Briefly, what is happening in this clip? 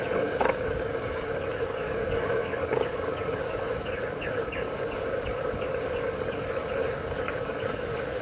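Spot-billed pelicans taking off from water.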